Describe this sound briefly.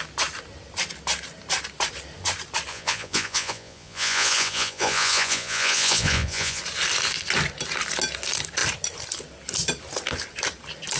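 Hands squishing, stretching and kneading slime, giving bouts of rapid clicks, pops and crackles with quieter gaps between them.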